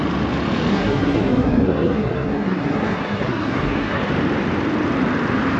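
Highway traffic going by at speed: a steady rush of tyre and engine noise.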